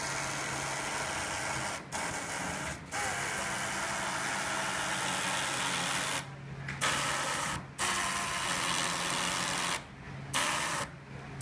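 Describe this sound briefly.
Factory workshop machinery noise: a loud steady hiss over a low hum, broken several times by abrupt, brief silences.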